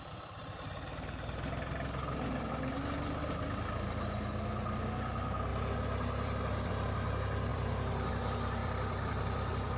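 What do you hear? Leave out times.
Massey Ferguson 240 tractor's three-cylinder diesel engine running steadily while it pulls a disc ridger through the soil.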